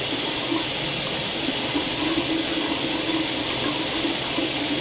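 Water running steadily from a tap into a sink, an even rushing hiss with no breaks.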